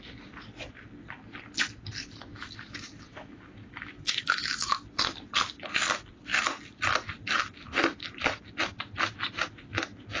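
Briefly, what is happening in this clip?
Close-miked chewing of crunchy food.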